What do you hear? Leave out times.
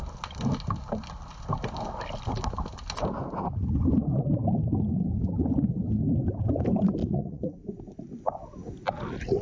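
Underwater.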